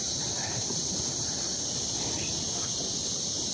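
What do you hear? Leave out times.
Steady high-pitched insect chorus, a continuous shrill hiss that holds without a break.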